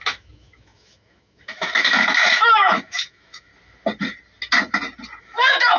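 A person's voice making wordless sounds: a drawn-out sound about two seconds in whose pitch falls at its end, then a few short sounds, and a stronger voiced sound near the end.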